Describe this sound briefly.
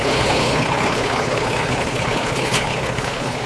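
Cat 301.7D mini excavator's diesel engine running steadily.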